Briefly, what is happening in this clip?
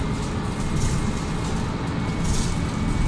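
Cabin noise inside a Mercedes-Benz Citaro C2 city bus on the move: a steady low engine and road rumble, with occasional short hisses.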